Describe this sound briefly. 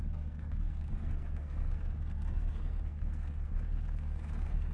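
A vehicle engine running steadily at an even, unchanging speed, deep and low-pitched.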